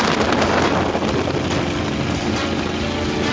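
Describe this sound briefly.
Motorboat running at speed, with water spray rushing from its wake and wind buffeting the microphone.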